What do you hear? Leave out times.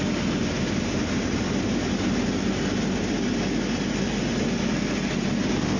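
Shri Ganesh threshing machine running at full work, a loud steady mechanical drone with a low hum that does not let up.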